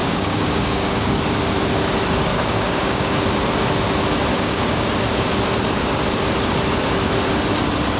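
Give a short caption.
Colines 200 bubble film sheet extrusion line running: a steady, loud machine noise with a constant hum.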